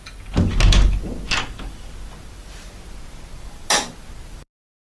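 A cluster of heavy knocks and clunks about a second in, a single sharp click near four seconds, then the sound cuts off to dead silence.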